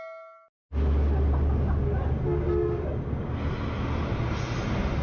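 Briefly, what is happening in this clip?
A mouse-click and a ringing notification-bell chime.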